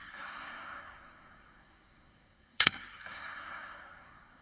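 A single rifle shot about three seconds in, echoing away over about a second and a half; the fading echo of a shot fired just before is heard at the start. There is no explosion: the self-mixed exploding target does not go off, which the shooter puts down to measuring the mix wrong.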